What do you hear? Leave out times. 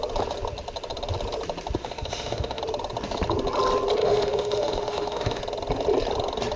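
Mountain bikes rattling over a dirt forest trail, heard from a camera mounted on the bike: a steady fast ticking and clatter of frame, chain and mount.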